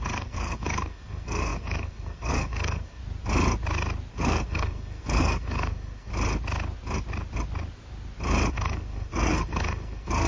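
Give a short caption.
Siamese cat purring steadily and rhythmically.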